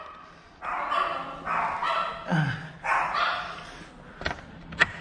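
A dog barking, a run of about five barks over three seconds, followed by two sharp clicks.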